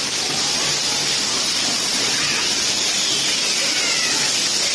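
Water pouring from a splash-pad umbrella fountain and spraying onto the rubber play surface: a steady, even hiss of falling water.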